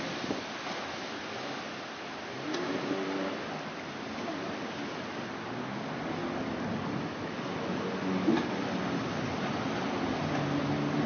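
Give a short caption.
Jet ski engine running at speed through rough chop, its pitch rising and falling, over a steady rush of waves and wind on the microphone.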